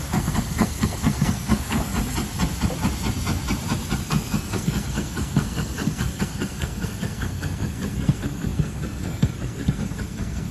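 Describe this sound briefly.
Steam tank locomotive hauling a passenger train and working hard.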